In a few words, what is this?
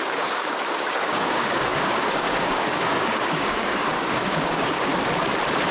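river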